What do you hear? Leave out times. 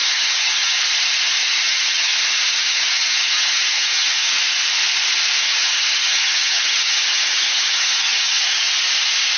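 Homemade magnet pulse motor spinning at a steady speed, a constant whirring hiss with no change in pace.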